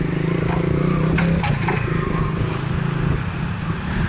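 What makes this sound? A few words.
vehicle engine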